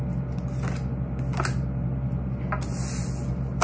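A deck of tarot cards being shuffled by hand: a few brief card snaps and a short sliding rustle near the end, over a low steady hum.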